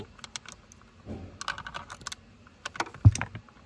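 Quick plastic clicks and rattles of hands working the clips of a 2010 Audi A3's steering column switch unit, with a short scrape in the middle and one heavier knock about three seconds in.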